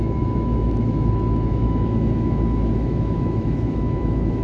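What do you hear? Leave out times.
Steady in-flight cabin noise of an Airbus A321neo.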